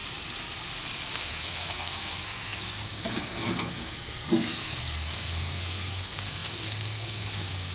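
Burger patties sizzling over hot charcoal, grease dripping onto the coals: a steady hiss. A short, sharp knock comes about four and a half seconds in as a metal spatula lifts a patty on the grill grate.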